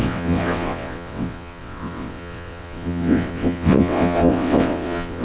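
Knocks and water noise from a wooden dugout canoe. A sharp knock on the hull right at the start is followed by a short run of clattering, then a few scattered bumps about three to four and a half seconds in, as a plastic jerrycan float is drawn against the boat's side.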